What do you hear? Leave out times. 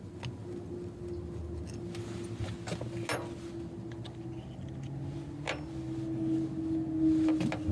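Scattered metallic clicks, taps and knocks as a T-handle wrench undoes the screws of a small lathe saddle's gear sump cover and the cast cover is handled and lifted off.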